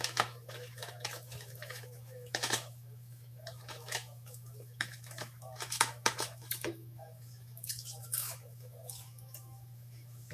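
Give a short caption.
Close-up chewing and mouth sounds of a person eating sweet potato fries.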